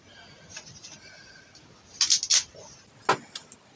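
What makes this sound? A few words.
gaffer tape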